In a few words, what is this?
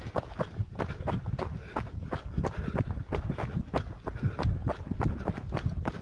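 footsteps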